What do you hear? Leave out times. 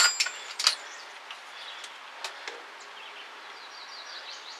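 Clusters of sharp metallic clicks and clinks, some ringing briefly, as a brass workpiece is set and clamped in a three-jaw lathe chuck with the lathe stopped.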